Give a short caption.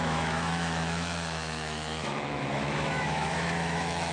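Several racing quads, among them a Honda TRX450R with its single-cylinder four-stroke engine, running flat out around a dirt flat track. The engines rise and fall in pitch again and again as the riders accelerate out of the turns and back off into them, passing in a pack.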